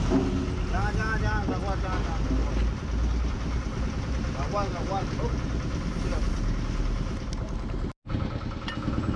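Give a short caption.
A diesel engine running steadily at idle with a low rumble, under background voices.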